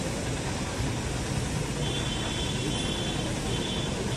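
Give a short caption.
Street traffic noise, with auto-rickshaw and motorbike engines running in a steady hum.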